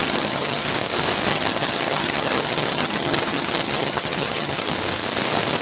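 Heavy rain falling steadily: a dense, even hiss of drops hitting the wet road and surroundings.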